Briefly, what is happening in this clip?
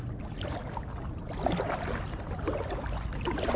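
Light lapping and trickling of water against a kayak's hull, with a steady low rumble of wind on the microphone.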